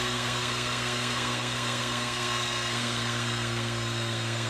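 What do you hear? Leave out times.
Radio-controlled T-28 model plane's motor and propeller running in flight, heard from a camera mounted on the plane: a loud, steady drone that shifts slightly in pitch now and then.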